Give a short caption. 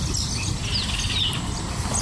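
Outdoor birdsong ambience: assorted wild birds chirping and calling off and on over a steady low hiss.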